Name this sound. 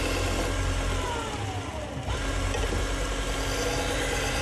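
belt sander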